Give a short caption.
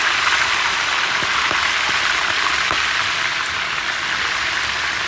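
Water at a rolling boil in a stainless steel pot with lobsters in it, bubbling and crackling steadily and getting gradually a little quieter.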